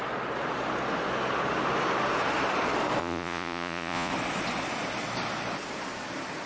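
A small hatchback car drives past close by. Its engine and tyre noise swells to a peak about three seconds in, then fades away.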